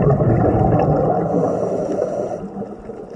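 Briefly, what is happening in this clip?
Underwater sound picked up by a camera in the water: low, muffled rumbling and sloshing of water with scattered clicks.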